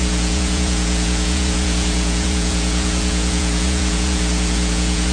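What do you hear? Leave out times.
Steady electrical mains hum with a constant hiss behind it.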